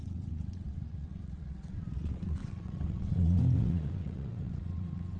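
Mazda3 sedan's engine idling steadily, with one brief rev that rises and falls about three and a half seconds in.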